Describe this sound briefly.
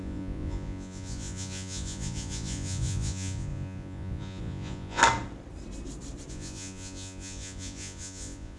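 Hands rubbing together with a gritty scrub of ground coffee, granulated sugar and lemon juice: a quick, even scrubbing with a few short pauses.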